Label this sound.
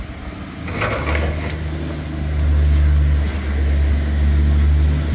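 engine hum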